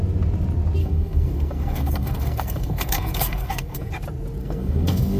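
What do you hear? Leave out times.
Car interior noise while driving slowly.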